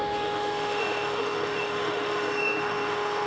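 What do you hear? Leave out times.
Table saw running steadily with a fixed whine while a crosscut sled carries a stack of supports through the blade.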